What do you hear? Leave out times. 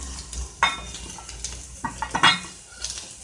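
Wooden spatula scraping ghee-fried baby potatoes out of a frying pan into a steel bowl.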